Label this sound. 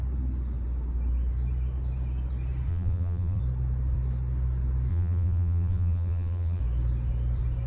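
vehicle engine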